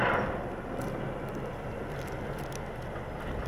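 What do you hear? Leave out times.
Snowplow trucks and cars driving along a snow-covered road: a steady low rumble of engines and tyres in slush.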